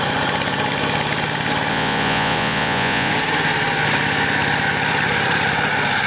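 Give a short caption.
Single-cylinder diesel engine of a two-wheel power tiller running steadily while it works through wet paddy mud, with a fast, even chugging of firing strokes.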